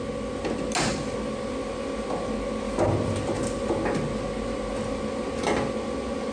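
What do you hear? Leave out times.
A steady hum of shop equipment with a few sharp metallic clicks and taps, about four in all, as sheet-metal panels are handled and fitted on the car body.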